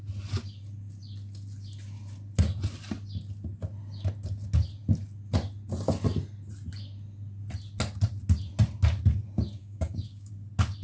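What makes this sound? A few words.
dough patting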